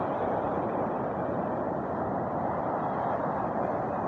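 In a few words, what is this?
floodwater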